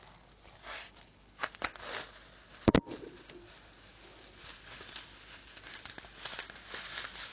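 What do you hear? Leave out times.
Plastic piping bags crinkling as small foam beads pour out of them onto slime, a rustling hiss in two long stretches.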